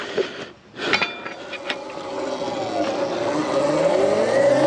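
Electric dirt bike's hub-less mid-drive motor whining as the bike accelerates, several tones gliding upward over the last couple of seconds, over a growing rush of wind. A few sharp knocks about a second in.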